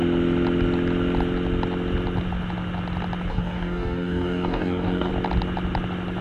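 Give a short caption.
Exhaust of a 2015 MINI Cooper Hardtop with a John Cooper Works exhaust, heard right at the twin tailpipes while driving: a steady engine drone whose tones fade out and come back several times, over road and wind noise.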